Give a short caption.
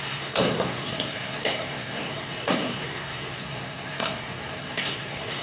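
Metal tongs clicking against a non-stick frying pan and the rim of a pot as fried chicken pieces are moved across: about eight sharp, irregular clicks.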